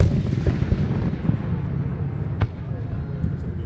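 Aerial firework shells bursting: a sharp bang a fraction of a second in, followed by a wash of sound that fades over about a second, then a second sharp bang just past the middle.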